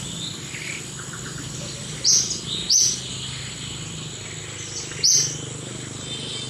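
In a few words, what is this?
bird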